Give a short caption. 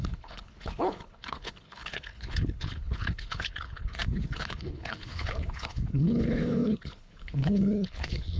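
A large dog eating raw meat scraps from a steel bowl, with wet chewing, crunching and sharp clicks of teeth and bowl.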